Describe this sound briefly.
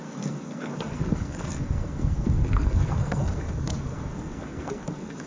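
Wind buffeting the microphone.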